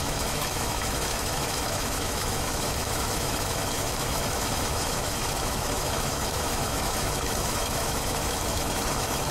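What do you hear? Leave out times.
Water heating in a stainless steel saucepan on a ceramic hob, making a steady low rumble and hiss as small bubbles form on the bottom of the pan, just short of a full rolling boil.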